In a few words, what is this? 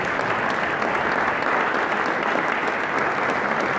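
applause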